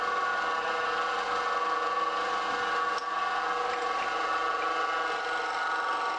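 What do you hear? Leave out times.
Carba-Tec benchtop milling machine running steadily with a fly cutter in the spindle, milling serrations into a perspex rosette, with a few faint clicks along the way.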